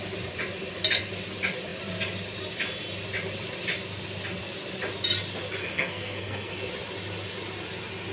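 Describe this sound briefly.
A utensil clinking and scraping against a metal pot as noodles are stirred and lifted from boiling water.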